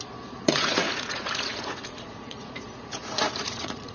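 Mussel shells clattering and clinking against a metal slotted ladle and foil tray as a seafood boil of mussels, crabs and corn is scooped and dropped. A burst of clatter starts about half a second in and lasts over a second, then a few separate clinks follow.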